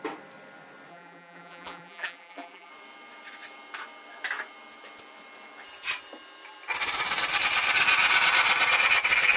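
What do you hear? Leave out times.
Laminate floor planks being knocked into place with a hammer and tapping block.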